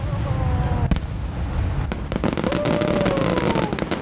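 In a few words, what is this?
fireworks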